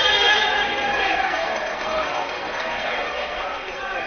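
Basketball arena ambience: crowd murmur and a ball being dribbled on the hardwood court. A high, steady tone ends about half a second in, and the crowd noise slowly fades.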